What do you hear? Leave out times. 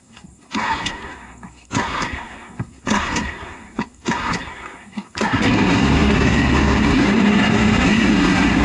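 Einhell TC-IG 2000 four-stroke inverter generator being pull-started on choke.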